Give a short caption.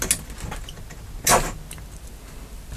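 Scattered small clicks and knocks of pliers and hands working a plastic connector on a BBC Micro power supply board.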